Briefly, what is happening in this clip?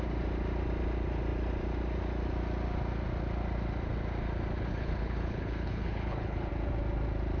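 Motorcycle engine running at a steady cruise on the open road, with a constant low wind rumble on the microphone.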